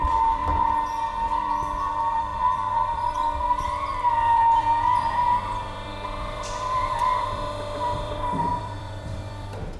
Düsseldorf, tanzhaus nrw, small stage, setup
Inside the tanzhaus nrw on the small stage. The sound of a movable, motor driven platform on the small stage while a stage set up.
soundmap nrw - social ambiences and topographic field recordings